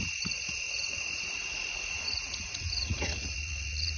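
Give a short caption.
Insects calling in a steady high trill.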